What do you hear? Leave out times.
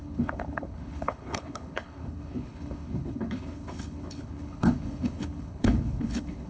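Hands kneading bread dough on a counter: scattered soft pats and squishes.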